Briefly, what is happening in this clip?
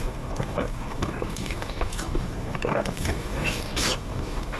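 Close-miked mouth sounds of someone eating a soft, cream-filled snow-skin mochi pastry (xue mei niang): irregular sticky lip smacks and small wet chewing clicks.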